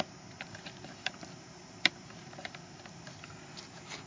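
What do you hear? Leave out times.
Scattered light clicks and taps of handling at a workbench as a small vise holding a chip is repositioned.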